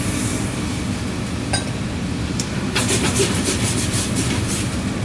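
Kitchen handling sounds over a steady low hum: a single clink with a brief ring about two seconds in, as the small ceramic cup is set down on the stainless steel counter, then a quick run of faint clicks and crackles as the metal tongs and the pan of wine-and-stock braising liquid are handled on the gas range.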